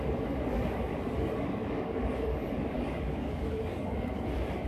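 Keisei commuter train heard from inside the car: a steady running rumble with a faint steady hum.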